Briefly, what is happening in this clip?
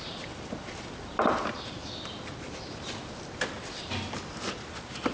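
Plastic air filter housing lid on a Ford Ranger being pressed and snapped into place by hand.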